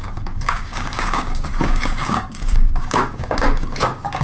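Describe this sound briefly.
2021-22 Upper Deck SP Authentic Hockey box and card packs being torn open: several bursts of tearing and crinkling wrapper, with light knocks and clicks as packs and cards are handled.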